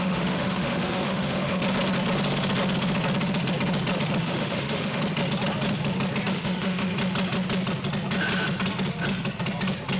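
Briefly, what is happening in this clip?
Garden tractor engine running loud at high revs under load, pulling a weight-transfer sled, its pitch wavering as it works.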